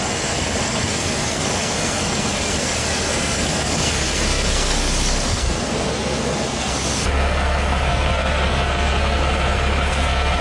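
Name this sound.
truck engine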